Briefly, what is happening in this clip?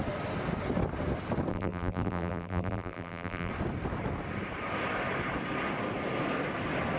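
Airbus A380's four turbofan engines at takeoff power as the airliner lifts off and climbs away: a steady jet roar with a faint high whine over it.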